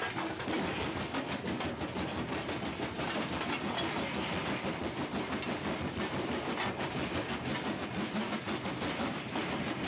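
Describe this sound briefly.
Kue-Ken jaw crusher running and breaking rock: a steady mechanical din with a rapid, continuous clatter of rock cracking and rattling in the jaws.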